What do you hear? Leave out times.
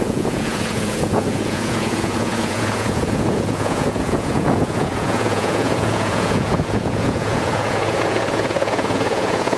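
Large helicopter flying overhead.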